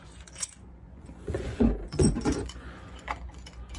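Metal clicks and clinks from two handheld HVLP mini spray guns, ANI R150-Q and R160-Q, as they are handled with their air caps off. A few separate sharp knocks, the loudest two close together about two seconds in.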